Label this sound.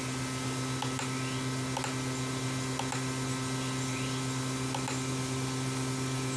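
laptop keyboard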